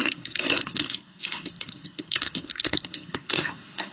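Typing on a computer keyboard: a quick, irregular run of key clicks, the loudest strike about three and a half seconds in.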